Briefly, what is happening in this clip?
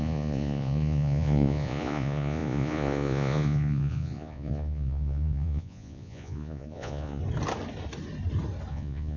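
Car engine running, heard from inside the cabin, its pitch climbing and falling with the throttle, with voices over it.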